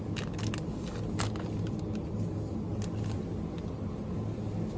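Steady low electrical hum of a supermarket refrigerated display case, with a few short crackles like plastic packaging being handled.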